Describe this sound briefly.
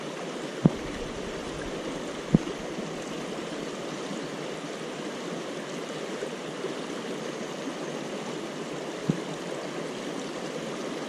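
Shallow river rapids running steadily over stones around the wader, with about half a dozen short, sharp knocks scattered through.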